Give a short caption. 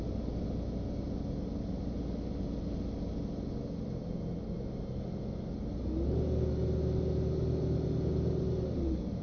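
LiAZ-5292.65 city bus heard from inside its cabin while driving: a steady low engine and drivetrain drone.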